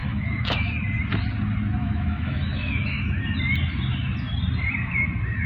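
Small birds chirping here and there over a steady low outdoor rumble, with a single sharp click about half a second in.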